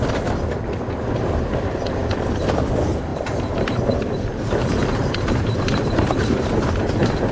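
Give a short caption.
Christini electric ATV with four-wheel hub motors driving at speed over a rough dirt track, with no engine sound: a steady low rumble from the tyres on the ground, broken by frequent sharp knocks and rattles as the machine goes over bumps.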